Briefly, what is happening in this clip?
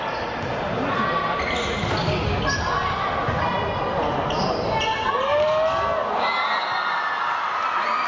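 Indoor volleyball match in a large echoing sports hall: the ball struck by hands in sharp knocks while players and spectators shout and cheer.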